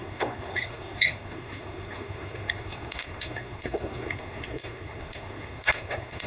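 Mustard and cumin seeds popping and crackling in hot oil while a tadka for dal is tempered, with sharp irregular pops. The pops are sparse at first and come several a second from about three seconds in.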